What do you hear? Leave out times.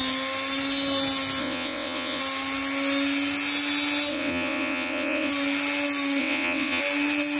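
Dremel rotary tool running at high speed, its abrasive disc grinding a hardened steel hexagonal screwdriver bit with a steady high-pitched motor whine and a hiss of grinding.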